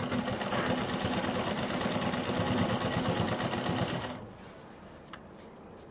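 Domestic sewing machine stitching a zip onto a quilted fabric panel, running at a fast, even stitch rhythm, then stopping about four seconds in.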